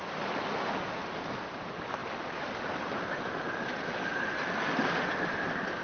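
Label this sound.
sea waves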